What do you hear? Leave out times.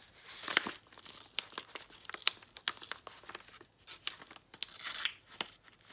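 Paper mail envelope being handled and torn open by hand: irregular paper crinkling and short rips.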